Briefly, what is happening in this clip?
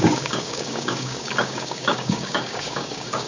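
Water at a rolling boil in a cooking pot, bubbling with scattered pops and splashes over a steady low hum.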